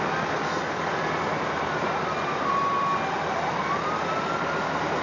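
Fire engine siren wailing: its tone falls slowly, holds briefly, then rises again, over the steady noise of the passing trucks.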